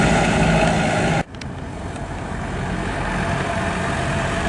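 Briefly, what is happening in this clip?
1926 Ford Model T's four-cylinder flathead engine running steadily as the car drives.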